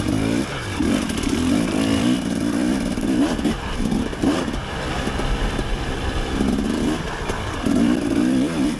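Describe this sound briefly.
Off-road dirt bike engine being ridden hard, its pitch revving up and dropping off again and again as the throttle is worked and gears change, heard from on the bike.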